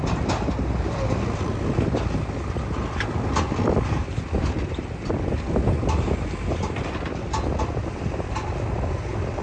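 Heavy diesel machinery running steadily, with scattered knocks and clanks over the low engine rumble.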